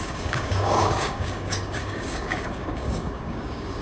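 Playing cards and chips handled on a felt poker table: a few scattered, faint clicks and rustles, mostly in the first two seconds, over a steady low hum.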